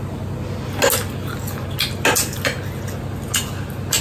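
Metal cutlery clicking against ceramic plates as food is cut and picked up: a few sharp, separate clicks, the loudest about a second in, with soft eating sounds over a steady low hum.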